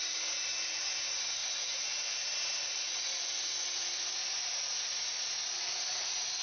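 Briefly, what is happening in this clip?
Corded electric drill running steadily, its bit boring into the top of a 55-gallon plastic barrel. The motor's pitch dips briefly a few times as the bit bites.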